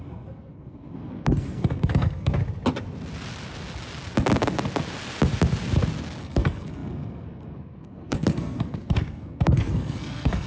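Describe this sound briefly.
Aerial fireworks display: shells bursting with many sharp bangs, with crackling between them.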